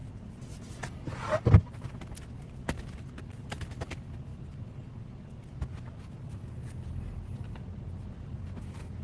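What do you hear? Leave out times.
Scattered light taps and knocks as an electric crepe maker and a steel plate are handled, over a steady low hum.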